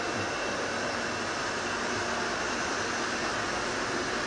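Steady railway station ambience under a glass-roofed train shed: an even hum and hiss with no distinct events.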